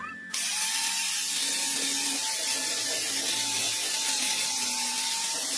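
Corded angle grinder running with its disc held against a rusty steel pipe, a steady loud hiss over a faint motor whine, starting abruptly about half a second in.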